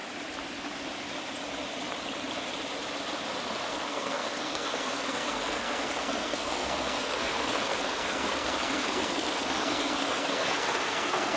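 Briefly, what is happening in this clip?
Rushing water of a mountain creek's cascades, a steady rush that grows louder throughout.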